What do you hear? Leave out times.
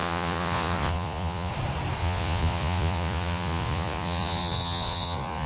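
Insects chirping in a rapid high-pitched pulse.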